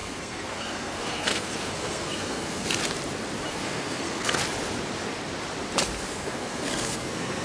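Sea waves washing on a pebble shore with some wind, a steady rush. A few short chirps come in the first couple of seconds, and sharp ticks recur about every second and a half.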